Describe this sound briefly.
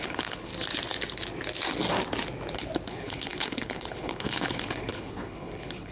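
Foil wrapper of a Pokémon trading card booster pack crinkling as it is worked open by hand: a continuous run of irregular crackles and rustles.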